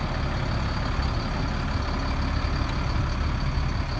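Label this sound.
truck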